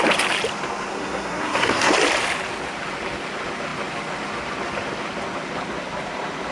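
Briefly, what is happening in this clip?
Hooked black sea bream thrashing at the water's surface during the fight.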